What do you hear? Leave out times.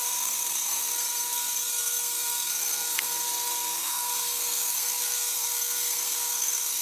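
Align T-Rex 450 Pro electric RC helicopter spooling up.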